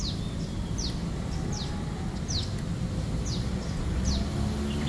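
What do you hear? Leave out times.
A bird calling over and over.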